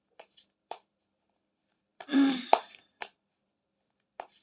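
Tarot cards being shuffled and handled: a string of light, separate card clicks. A little past the middle comes one louder burst, under a second long.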